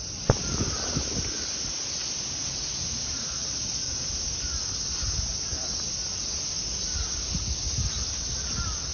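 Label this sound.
crow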